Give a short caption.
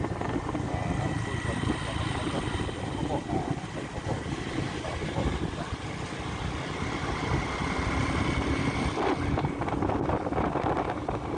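Motorcycle engine running steadily while riding along a road, with wind noise on the microphone.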